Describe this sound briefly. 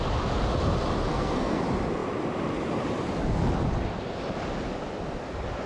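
Sea waves breaking and washing over rocks, a steady rush of surf, with wind rumbling on the microphone.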